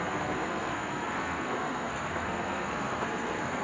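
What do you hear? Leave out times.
Steady rushing of a fast mountain stream tumbling over rocks, a constant even noise.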